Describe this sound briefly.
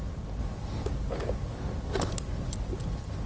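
Steady low rumble of room noise.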